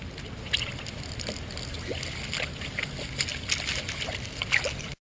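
Water lapping against a fishing boat's hull: small irregular splashes and ticks over a low steady rumble. The sound cuts off suddenly near the end.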